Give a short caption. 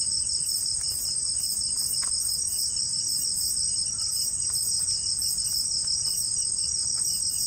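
Night insects chirring steadily in two high-pitched, finely pulsing bands.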